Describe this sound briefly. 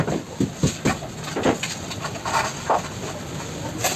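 Scattered short knocks and clacks of wooden pieces and tools being handled and set down on a plywood table-saw top, a cordless drill among them.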